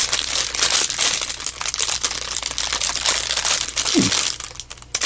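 Plastic packaging crinkling and rustling as it is handled and pulled open, with a short lull near the end.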